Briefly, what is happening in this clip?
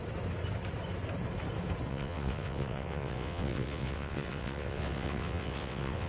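Kubota DC-105X combine harvester's diesel engine running steadily under load while it cuts and threshes rice, with a dense, fast rattle of machinery over the engine.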